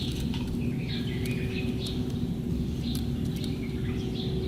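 Small birds chirping now and then over a steady low hum, with a few faint clicks.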